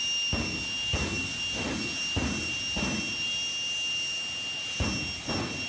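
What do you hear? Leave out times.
Jet dragster's turbine engine running while the car stands at the line: a steady high whine that steps up in pitch a few times.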